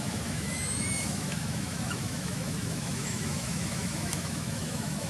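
Steady low rumble of motor traffic, with a faint high chirp about half a second in.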